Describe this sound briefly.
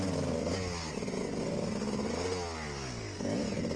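Trials motorcycle's single-cylinder engine revving up and down in repeated throttle blips as it climbs over loose rock.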